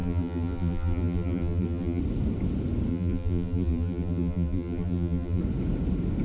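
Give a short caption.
Dragonfly ultralight's engine and pusher propeller running steadily in flight, under heavy wind rush on the wing-mounted microphone.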